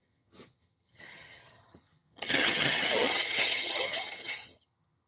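A woman blowing her nose hard into a paper tissue after crying, one long noisy blow of about two seconds.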